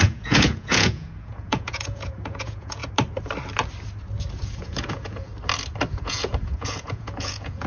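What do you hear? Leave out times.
Cordless ratchet working a bolt on the air filter housing.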